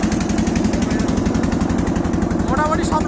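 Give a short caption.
Motorboat engine running steadily underway, a fast even chugging.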